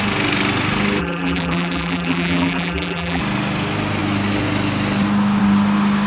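Small gasoline engine running steadily, a continuous drone.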